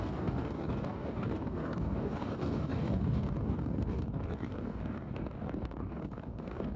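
Strong wind buffeting the microphone over the roar of heavy storm surf breaking on rocks and churning into foam: a dense, steady, low-heavy rush of noise.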